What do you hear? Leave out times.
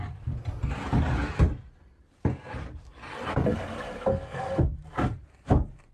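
A cut timber board scraping and rubbing against a wooden shelf frame as it is slid into place for a test fit, with several sharp wooden knocks.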